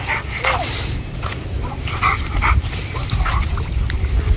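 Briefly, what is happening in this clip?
A Cane Corso and a pit bull playing rough together.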